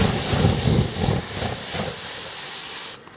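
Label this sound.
fire, paintball marker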